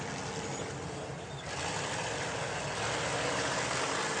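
Rock racing buggy's engine running hard under load as it crawls up a boulder climb, growing louder about one and a half seconds in.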